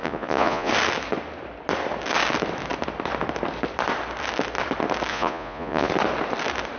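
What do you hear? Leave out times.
New Year's fireworks and firecrackers going off in a dense, continuous barrage of overlapping bangs and crackles.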